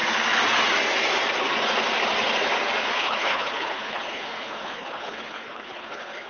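A loud, steady hiss that fades gradually over several seconds.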